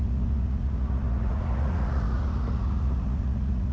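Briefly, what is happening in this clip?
Steady engine and road drone of a car being driven.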